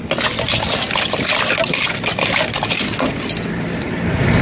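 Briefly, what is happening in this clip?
Blood cockle shells clattering and clinking as gloved hands toss them in a plastic colander.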